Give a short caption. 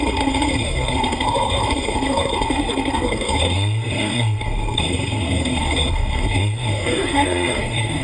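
ATV engine running under throttle across sand.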